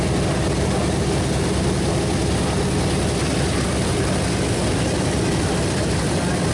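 Boeing B-17G Flying Fortress's Wright R-1820 Cyclone nine-cylinder radial engines running steadily with the aircraft standing on the ground, props turning.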